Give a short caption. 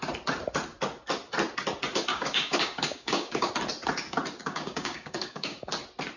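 A small group of people clapping steadily after a speech.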